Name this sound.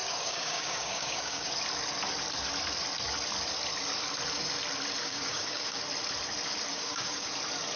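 shower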